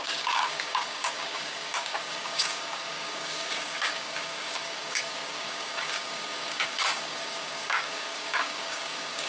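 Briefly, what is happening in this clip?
Sharp plastic clicks and knocks as the car's air-conditioning evaporator housing is unclipped and pried apart by hand and the cooling coil is lifted out.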